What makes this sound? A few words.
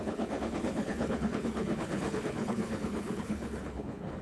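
steam train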